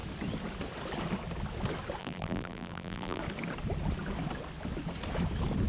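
Wind blowing on the microphone in uneven gusts, with light water lapping in the shallows.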